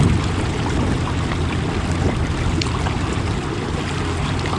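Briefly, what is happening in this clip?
Wind buffeting the microphone over water lapping against a small fishing boat on open water, a steady rushing noise strongest in the low end.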